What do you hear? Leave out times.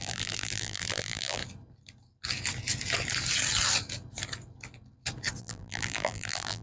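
Paper and plastic wrapping crinkling, rustling and tearing as it is handled and pulled off a block of cornstarch.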